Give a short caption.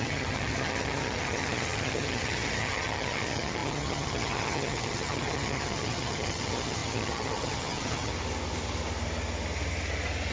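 Western Star vacuum truck with a Weichai diesel, engine and vacuum system running steadily and loudly while excavating: a constant low drone under a broad rushing noise.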